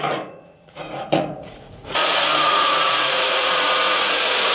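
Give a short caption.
Angle grinder with a disc grinding steel, its motor whine wavering in pitch under load.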